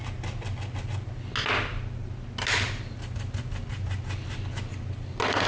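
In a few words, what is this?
tool handling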